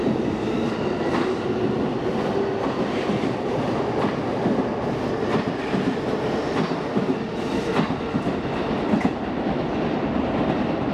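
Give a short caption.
E233 series electric multiple unit pulling out of a station: the motor hum rises in pitch as it gathers speed.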